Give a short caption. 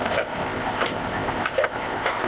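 Diesel engines of two small shunting locomotives, a green Planet and a yellow one, running steadily while coupled together.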